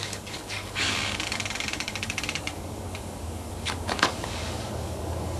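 A few sharp clicks, then a fast rattle lasting about two seconds, and a few louder knocks near the end, over a steady low hum.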